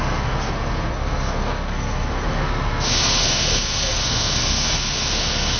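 Steady street traffic rumble, with a loud hiss starting abruptly about three seconds in and holding for a couple of seconds.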